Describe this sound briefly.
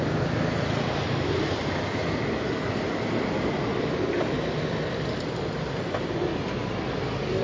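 Steady background traffic noise, a low, even rumble of vehicles.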